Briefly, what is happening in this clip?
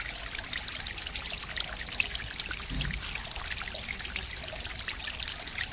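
Small stream flowing: a steady trickling, splashing water sound full of tiny crackles.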